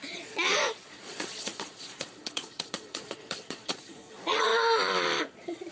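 Children laughing and shrieking: a short burst under a second in and a louder, longer one past four seconds. In between, a rapid run of clicks and taps from hands handling the phone.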